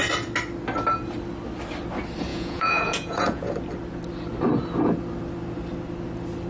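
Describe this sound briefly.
Kitchen utensils and dishes clinking and rattling in several bursts.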